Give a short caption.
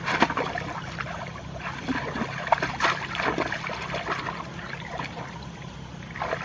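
Shallow water splashing and trickling in irregular bursts as hands grope and feet wade in a flooded field, over a steady low hum.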